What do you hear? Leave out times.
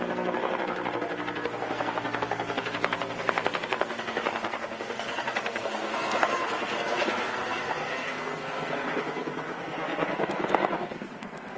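Helicopter flying over with its rotor thudding.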